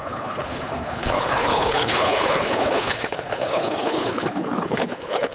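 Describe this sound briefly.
Skateboard wheels rolling on a concrete sidewalk.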